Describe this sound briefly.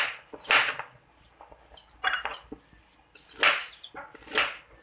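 Kitchen knife slicing shallots, garlic and ginger on a plastic cutting board.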